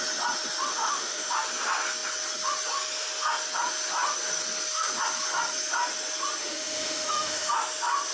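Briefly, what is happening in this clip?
Hose-type pet grooming blower dryer running steadily with a constant whine and rushing air as it blows through a dog's coat.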